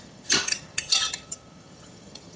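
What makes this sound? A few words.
cutlery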